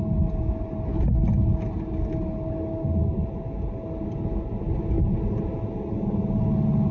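An excavator's diesel engine running steadily with a constant high whine while its bucket scrapes and spreads crushed gravel. There is a louder knock about a second in.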